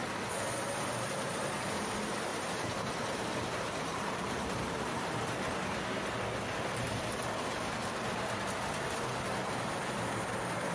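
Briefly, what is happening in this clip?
Toy electric trains running on a layout's metal track: a steady, even noise of wheels and motors.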